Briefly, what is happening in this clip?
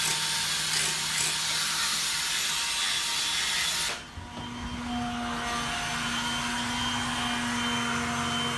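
Angle grinder working the edge of a plywood speaker cabinet, a harsh steady whir.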